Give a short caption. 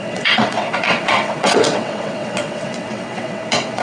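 Socket ratchet wrench clicking in short bursts of strokes as a skid plate's mounting bolt is tightened down.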